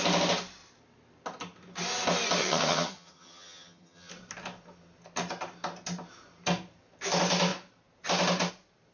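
Small cordless electric screwdriver driving screws into a wooden cabinet in several short runs of about a second or less, with pauses and small clicks between them.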